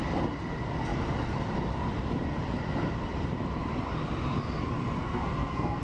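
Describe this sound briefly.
Electric train running steadily along the line, heard from inside the front car: a continuous rumble of wheels on rail with a faint steady whine above it.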